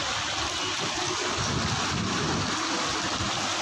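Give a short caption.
Monsoon rain falling on a flooded street: a steady hiss of drops on standing water.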